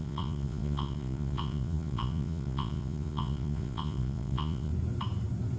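Metronome clicking steadily about 100 times a minute, one click per pedal stroke to pace a 50 rpm cadence, over the low steady whir of a Monark cycle ergometer's flywheel being pedaled.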